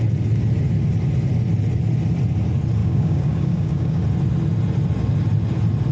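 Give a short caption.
Jet airliner cabin noise: the steady roar of the engines and the airflow past the fuselage, heard from a window seat, deep and even, with faint steady tones above it.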